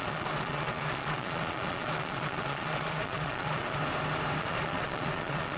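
Generator engine running at a steady hum, just started to power the unloading of grain wagons.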